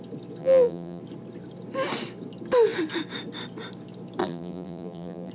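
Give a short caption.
A woman's stifled laughs and breathy gasps in a few short bursts.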